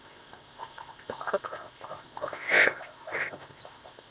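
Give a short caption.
A small dog and a guinea pig at close quarters: faint pattering and scuffling.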